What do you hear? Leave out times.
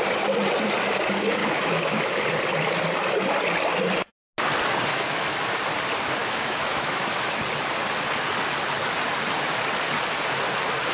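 Shallow stream water running steadily.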